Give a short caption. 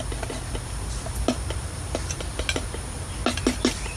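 A palette knife clicking and tapping against the palette while mixing oil paint.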